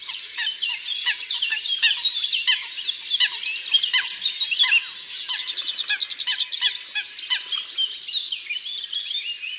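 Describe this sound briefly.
Dense chorus of small songbirds chirping and trilling, high-pitched and busy throughout.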